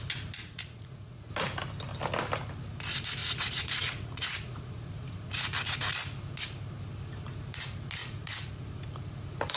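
An abrader rubbed in quick, scratchy strokes along the edge of a thin knapped stone flake, grinding the edge. The strokes come in bursts of several at a time with short pauses between.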